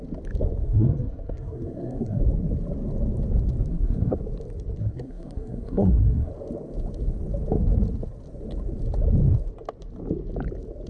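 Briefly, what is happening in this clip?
Muffled underwater sound through a GoPro's waterproof housing: low rumbling surges of moving water as a diver swims, with scattered clicks and pops.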